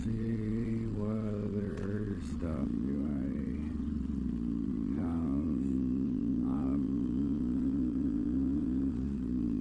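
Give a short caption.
Triumph Thruxton parallel-twin motorcycle engine heard from the rider's seat, running steadily at a low even pitch for the first two-thirds.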